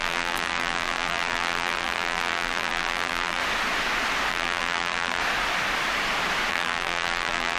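Steady rush of a river running nearby: an even, unbroken hiss that holds at one level throughout.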